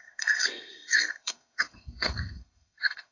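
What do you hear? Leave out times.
Camp gear being handled: a plastic water bottle and a bag crinkle and scrape in bursts.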